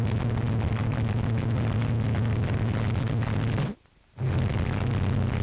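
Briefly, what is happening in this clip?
Steady low engine drone under a broad hiss.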